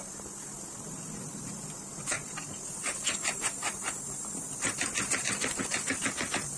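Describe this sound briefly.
Knife slicing peeled potatoes thinly on a wooden chopping board.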